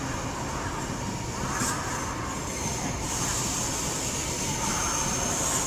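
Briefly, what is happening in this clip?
Chinese CRH high-speed electric train running past on the tracks: a steady rumble and hiss with a thin high whine above it.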